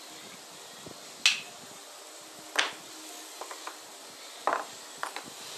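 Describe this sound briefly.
A handful of short, separate scratchy rubbing strokes as a small hand-held pad, sandpaper by its look, is scraped across a plywood panel, over a steady background hiss.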